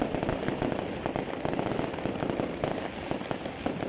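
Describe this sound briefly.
A fireworks castillo: a dense, continuous crackle of rapid bangs, with a few short falling whistles.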